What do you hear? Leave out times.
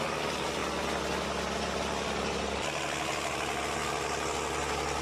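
Fendt Favorit 614 LSA tractor's six-cylinder diesel engine running steadily under load while it grades a sand road.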